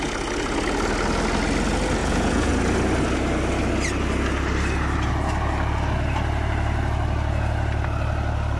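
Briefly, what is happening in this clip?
New Holland Ghazi tractor's diesel engine running steadily under load while pulling a disc harrow through grassy soil.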